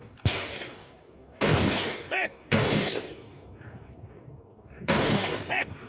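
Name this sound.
gunshot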